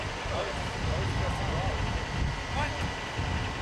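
Outdoor ambience: a steady low rumble with faint voices talking in short phrases over it.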